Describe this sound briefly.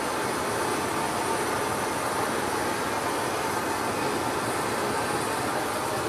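BRS-7 pressurized gasoline camp stove burning at full flame with its fuel valve turned up: a loud, steady roar from the burner.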